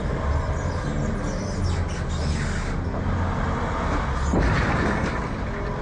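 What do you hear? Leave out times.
Forklift engine running and working, its low rumble rising and easing as it moves and lifts, with occasional sharp knocks and clatters as pallets and forks meet the trailer bed.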